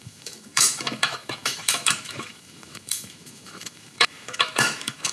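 Small steel parts and hand tools clicking and ticking against each other and the valve spring compressor as valve locks are handled during a valve spring swap on a cylinder head. Sharp irregular clicks, the loudest about half a second in and again near the end.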